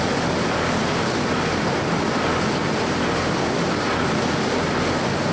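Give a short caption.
Large power squaring shear running after being switched on.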